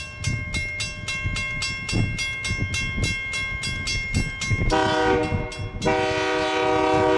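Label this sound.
train horn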